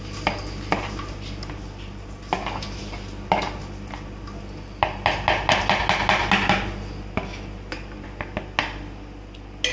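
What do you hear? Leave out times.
Chhena (curdled milk solids) rinsed in a plastic bowl: a metal spoon clicks against the bowl.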